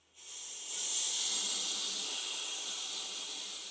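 Compressed air hissing out of a tubeless tyre booster tank charged to about 40 psi as its valve is opened into the Headshok cartridge. The hiss starts about a third of a second in, is loudest around a second in, and slowly fades as the tank empties.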